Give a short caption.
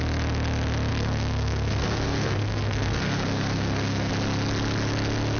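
Loud motorcycle engine pulling hard on a race track, with heavy wind rush over the onboard microphone. The engine pitch steps up and down a couple of times with throttle and gear changes.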